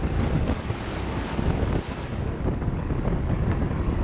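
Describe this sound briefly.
Racing kart engine heard onboard at speed, its pitch rising and falling repeatedly as the driver accelerates out of corners and lifts for the next.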